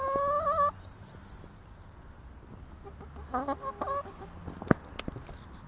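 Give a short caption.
Domestic hens clucking and giving drawn-out calls, some rising in pitch, as they crowd a hand offering grapes.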